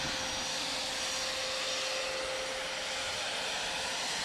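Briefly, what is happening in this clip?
Small gas turbine engine of a Vario MD600N scale model helicopter running steadily: a constant whine over a rushing hiss.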